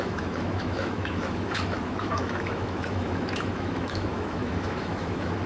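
A person chewing a bite of crispy salted-egg-coated fried chicken drumstick: faint, irregular crunches and mouth clicks.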